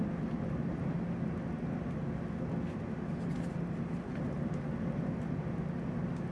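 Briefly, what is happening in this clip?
Steady running noise inside a passenger car of a Taiwan Railways TEMU2000 Puyuma electric multiple unit at speed.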